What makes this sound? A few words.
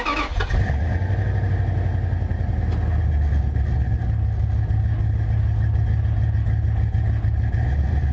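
truck engine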